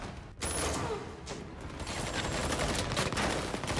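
Action-film gunfire: a dense, rapid volley of shots, like automatic weapons firing.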